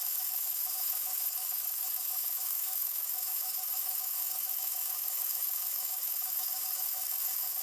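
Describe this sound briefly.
Film projector running: a steady mechanical whir with constant high-pitched whines and no change in speed.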